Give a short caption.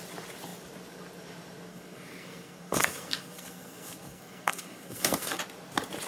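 Kittens scrambling in and against a cardboard box: scattered scratches, taps and rustles of paws and claws on cardboard.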